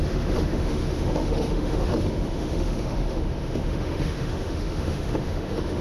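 A car driving slowly through a shallow river: a low engine rumble mixed with the steady wash and splashing of water around the tyres.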